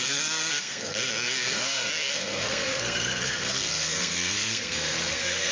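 Several motocross bikes racing on a dirt track, their engines revving up and down, one after another, as the riders come down a slope and through a turn.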